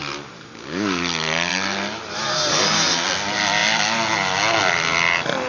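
Motocross bike engines revving, their pitch rising and falling over and over with the throttle, with a brief quieter dip about half a second in.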